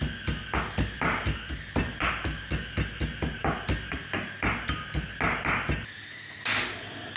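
Garlic being pounded in a stone mortar with a pestle: a quick, uneven run of knocks, several a second, that stops about five and a half seconds in. Two single sharp clicks follow near the end.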